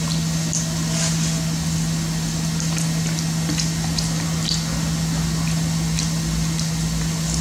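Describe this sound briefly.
A steady low hum, with faint scattered clicks and small mouth sounds from a young macaque eating and handling a plastic spoon over a plastic bowl.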